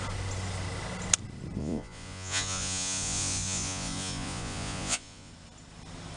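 Steady low rumble and hiss of wind on the microphone, broken by two sharp clicks, one about one and a half seconds in and one near the end, each followed by a quieter stretch.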